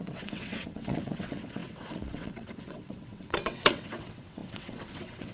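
A hand screwdriver turns out the 1/4-inch hex screws that fasten a sheet-metal heat shield to a fan motor. The turning screw scrapes and rattles lightly, with sharp metal clicks at the start and about three and a half seconds in.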